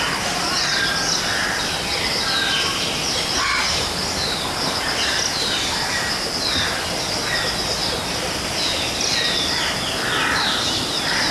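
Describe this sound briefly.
Birds calling, among them crows cawing.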